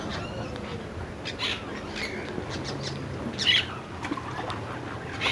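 A tilapia thrown by hand back into a small concrete pond, with one short splash about two-thirds of the way in, amid faint rustling among wet leaves and a few faint bird chirps.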